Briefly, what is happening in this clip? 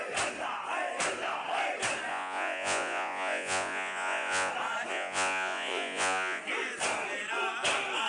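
A crowd of bare-chested men doing matam.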